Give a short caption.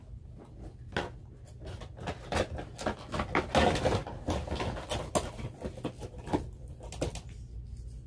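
Clear plastic insert and cardboard window box of a Funko Pop figure being handled as the figure is packed back in.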